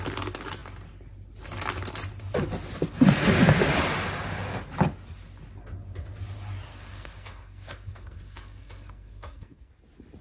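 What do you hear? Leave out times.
Plastic packs of wet wipes and cleaning cloths crinkling and rustling as they are handled and pulled out of a fabric storage case, with a few soft knocks.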